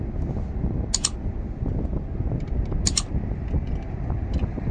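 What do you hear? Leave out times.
Wind rumbling steadily on the microphone.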